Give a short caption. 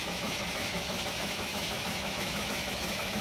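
Darjeeling Himalayan Railway steam train passing close by on its 2 ft narrow-gauge track: a steady clatter of coach wheels on the rails with hissing steam.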